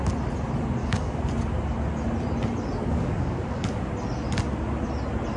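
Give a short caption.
Steady traffic rumble from passing road vehicles, with engine notes rising slowly in pitch now and then. Over it come irregular sharp knocks, a basketball bouncing on the hard court surface.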